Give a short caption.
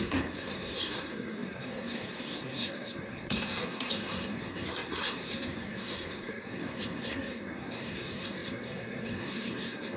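A spoon stirring grated carrots with sugar, milk and cream in a non-stick frying pan: soft wet scraping with scattered clicks of the spoon against the pan.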